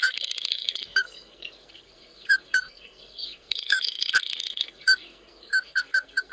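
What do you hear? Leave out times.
A crake calling: runs of short, rapidly repeated notes at one pitch, with slower single notes between them, alternating with bursts of higher, buzzy chirping.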